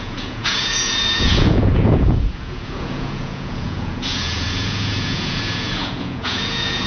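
Power drill running in three short bursts of steady high whine, the second the longest, with a louder low clatter about two seconds in.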